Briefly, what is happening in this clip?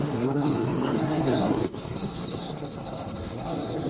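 Olive-backed sunbird (sogon) singing: a few sharp, high chirps.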